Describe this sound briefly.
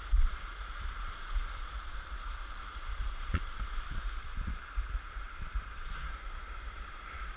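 Running footsteps as low, heavy thuds, first uneven over stream stones.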